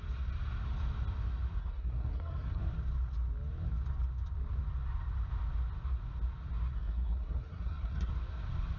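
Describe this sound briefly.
Toyota 86's flat-four engine heard from inside the cabin, revving up and falling back again and again as the car is driven hard, over a steady low road rumble.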